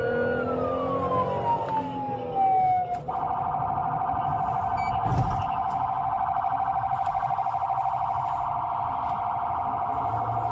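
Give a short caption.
Police siren wailing in slow rising and falling sweeps.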